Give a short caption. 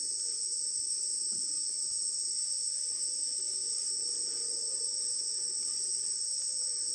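Steady, unbroken high-pitched chorus of tropical forest insects.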